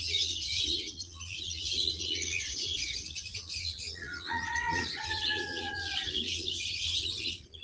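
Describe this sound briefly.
A dense, continuous chorus of many small caged birds chirping and twittering.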